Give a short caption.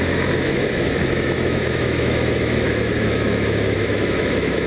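Motorcycle engine running at road speed, its note rising and falling and shifting in steps as the throttle and gears change.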